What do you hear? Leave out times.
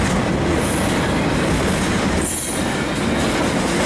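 Double-stack intermodal train of loaded well cars rolling steadily past close by, a loud continuous rush of steel wheels on rail.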